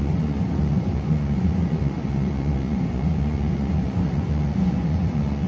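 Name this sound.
machine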